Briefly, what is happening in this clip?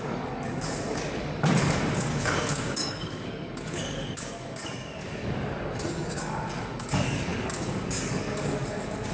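Épée bout: fencers' feet stamping on the piste and blades clinking, short sharp knocks scattered throughout over a background of voices in a large hall.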